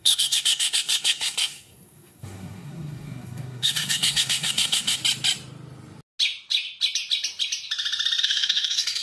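Masteran recordings of songbird calls spliced back to back: bursts of fast, evenly repeated high chirps, several notes a second, switching abruptly to another recording a few times, then a continuous high trill over the last two seconds.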